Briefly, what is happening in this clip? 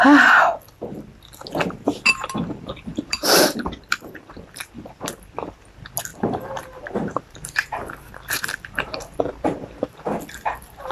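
A person chewing and smacking her lips close to the microphone, eating rice and grilled chilies from a spoon and by hand, with many small mouth clicks.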